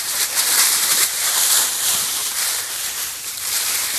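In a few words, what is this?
leaves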